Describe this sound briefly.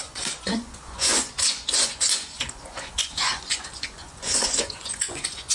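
Close-miked eating sounds: wet chewing and lip smacks on braised pig's trotter and noodles.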